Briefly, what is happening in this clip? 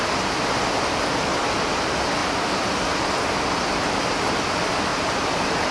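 Steady, even rushing noise with no pitch or rhythm that keeps the same level throughout.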